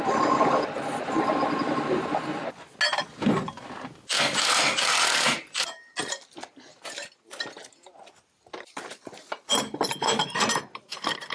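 A steady machine noise for about three seconds that stops abruptly, followed by a run of sharp metallic knocks and clinks with two bursts of rough scraping noise, typical of heavy metal equipment being shifted and handled.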